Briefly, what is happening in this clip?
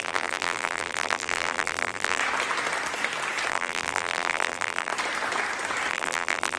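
Audience applauding: dense, steady clapping that keeps up without a break.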